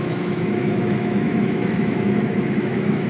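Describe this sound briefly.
Automatic tunnel car wash equipment running: a steady mechanical hum of motors and pumps under the hiss of water spray and flapping cloth strips.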